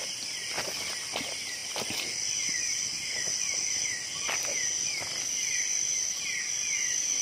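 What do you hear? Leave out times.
Night insect chorus.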